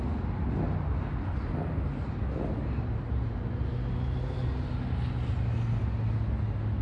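Road traffic on a busy city boulevard: cars passing, with a steady low rumble of engines and tyres.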